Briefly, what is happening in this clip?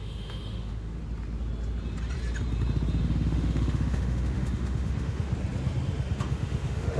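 Motorcycle engine running and being revved.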